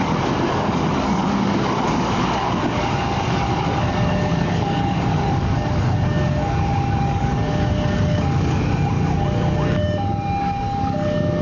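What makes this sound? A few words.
train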